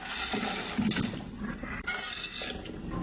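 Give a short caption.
Dry penne poured from a stainless steel bowl into a pan of boiling water, the pasta rattling and clinking against the metal in two pours.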